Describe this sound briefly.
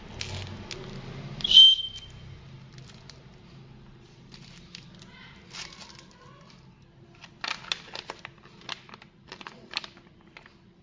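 Plastic candy wrappers and a gum packet crinkling as they are handled.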